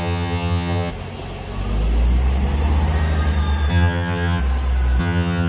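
Class 159 diesel multiple unit's underfloor Cummins diesel engines running, then opening up about one and a half seconds in to a louder, deep throb as the train starts to pull away, with a faint rising whine from the drive.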